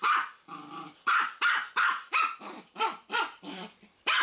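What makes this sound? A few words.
dog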